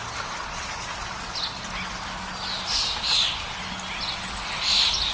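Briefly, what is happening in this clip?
Wild songbirds singing, a steady run of short, quick chirped notes over a faint low rumble.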